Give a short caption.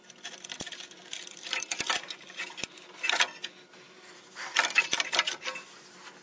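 Wires and push-on connectors being handled and fitted onto a furnace control board.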